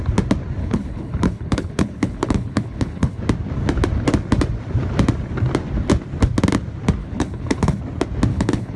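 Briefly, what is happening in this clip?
Aerial fireworks finale.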